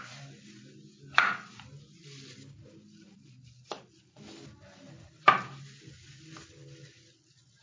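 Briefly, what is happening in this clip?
Chef's knife cutting through a peeled pale green vegetable onto a wooden cutting board: about six sharp knocks at uneven intervals, four of them loud.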